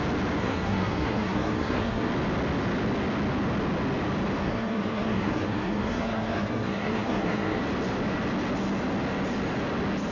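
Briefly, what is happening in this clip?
Intermodal freight cars of a BNSF train rolling past close by: steady noise of steel wheels on the rails.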